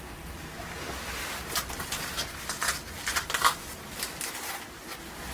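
Clothing rustling: a cloth coat and scarf being pulled on and adjusted around the neck, in a run of short, crisp rustles, busiest around the middle.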